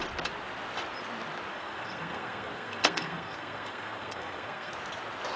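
Steady rushing of river water, with a few sharp clicks, the loudest about two and a half seconds in.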